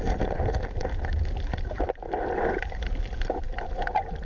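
Muffled underwater noise from a camera held below the surface: water sloshing and gurgling around it, with scattered small clicks and knocks.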